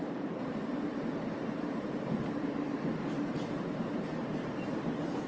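Ride noise heard from inside an R160 subway car running along the track: a steady rumble of wheels on rail with a low, even hum.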